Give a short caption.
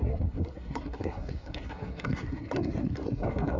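A doubles tennis rally: repeated sharp racket-on-ball strikes and players' footsteps scuffing on a sand-dressed artificial-grass court, with a low rumble of wind on the microphone and a few short calls from the players.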